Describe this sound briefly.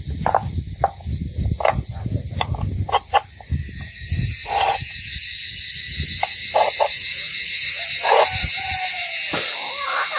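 Short metal clicks and taps of steel wire, pliers and a small spanner against steel angle iron as the wire is twisted tight.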